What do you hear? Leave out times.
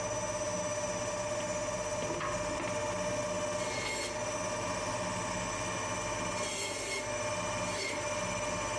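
Electric meat band saw running with a steady whine, with a few short rasps as bone-in meat is pushed through the blade.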